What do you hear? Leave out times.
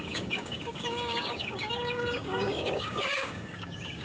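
Caged chicks and young native chickens peeping and clucking.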